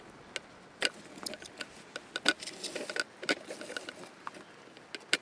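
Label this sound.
moka pot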